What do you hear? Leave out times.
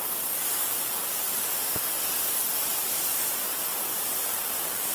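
A 3000 psi pressure washer's water jet spraying against a plastic lawn chair.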